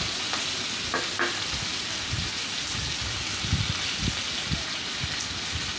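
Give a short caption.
Sliced onions and green chillies sizzling in hot oil in a kadai, sautéing until soft, with a spoon scraping and knocking against the pan now and then as they are stirred.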